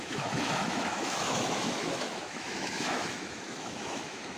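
Sea surf washing onto the shore in gentle swells, with wind buffeting the microphone.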